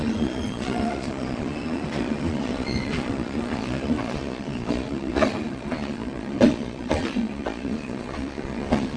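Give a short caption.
LHB passenger coaches of an Indian express train running at speed, heard on board: a steady rumble of wheels on rail.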